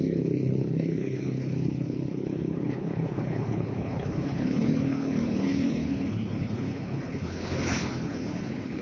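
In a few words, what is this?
road traffic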